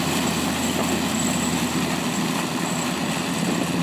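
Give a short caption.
Oliver tractor engine running steadily under load while it drives a pull-type corn picker through the corn, mixed with the picker's mechanical running noise. It grows slightly fainter as the rig moves away.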